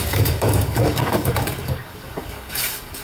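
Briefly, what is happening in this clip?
Handling noise from working a fishing line in a small boat.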